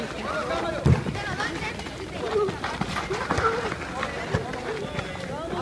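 A football kicked hard once, a single sharp thud about half a second in, over the players' shouts and calls across the pitch.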